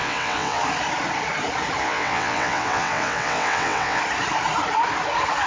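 Waterfall rushing steadily as it cascades and splashes down a rock face. A brief short sound stands out about five seconds in.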